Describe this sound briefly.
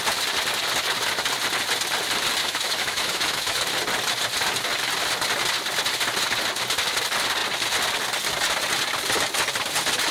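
Heavy hail falling: a dense, steady crackle of countless hailstones striking the ground.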